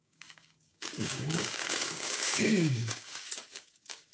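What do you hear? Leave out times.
Small clear plastic zip-lock bags of diamond painting rhinestones crinkling as they are handled, in short bouts.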